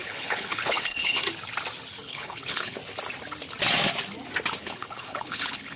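Water sloshing and splashing in a steel bowl as small fish are washed by hand, the hands stirring and scooping through them, with a louder splash about three and a half seconds in.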